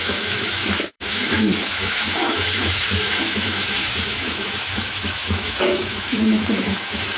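Onions, tomatoes, green chillies and curry leaves sizzling in hot oil in a metal kadai, with a spatula stirring and knocking against the pan a few times. The sound cuts out completely for a moment about half a second in.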